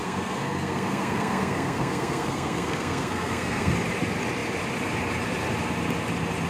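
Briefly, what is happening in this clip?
A coach's diesel engine running as the bus moves.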